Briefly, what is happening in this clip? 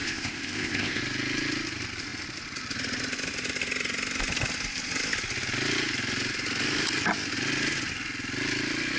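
Yamaha TTR125's single-cylinder four-stroke engine running steadily while the dirt bike is ridden along a rough, muddy trail. The bike rattles, and a few sharp knocks come from bumps in the trail.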